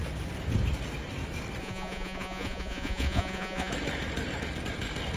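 Steady low rumble of an idling engine under street noise, with faint voices in the background and a single thump about half a second in.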